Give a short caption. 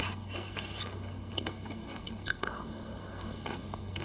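Close-up eating sounds: a spoon scraping the plastic yogurt cup and a mouth chewing yogurt with crunchy balls mixed in, in irregular small clicks and crunches. A low steady hum runs underneath.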